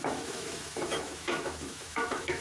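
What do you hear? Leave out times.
Wooden spatula stirring and scraping chopped tomatoes and onions in a nonstick kadai, in about eight irregular strokes over a low, steady sizzle of frying. The tomatoes are sautéing in oil with salt to soften them.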